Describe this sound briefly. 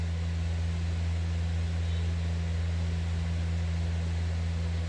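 Steady low hum under an even hiss, with no change throughout.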